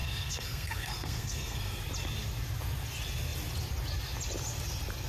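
Outdoor ambience: a steady low rumble with scattered faint clicks and a few short, high bird chirps.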